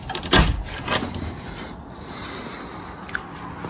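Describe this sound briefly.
A glass-panelled shed door being opened.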